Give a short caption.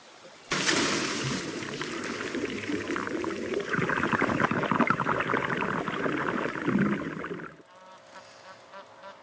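A few short sharp chirps.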